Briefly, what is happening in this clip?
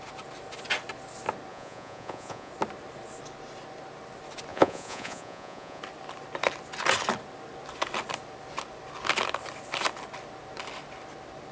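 Irregular light taps, clicks and scrapes of small objects, a small cardboard box and a short stick, being set down, slid along a tabletop and knocked against a cardboard wall by hand, some taps sharper and louder than others.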